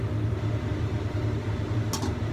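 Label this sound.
spoon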